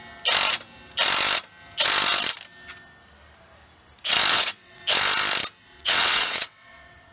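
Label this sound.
impact wrench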